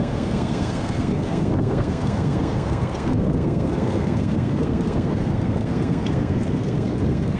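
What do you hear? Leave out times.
Steady wind noise buffeting the microphone of a moving ride, a dense low rumble, with street traffic underneath.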